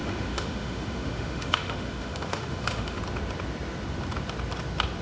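Pinebook Pro laptop keyboard keys pressed one at a time, a handful of separate clicks at irregular intervals as the selection steps through an on-screen menu.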